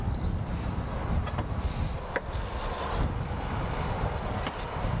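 Steady low rumbling noise with a few light knocks as slabs of smoked ribs are lifted off a wire rib rack and set down on the smoker's grate.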